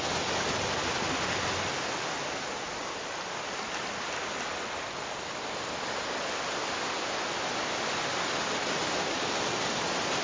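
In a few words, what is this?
ocean waves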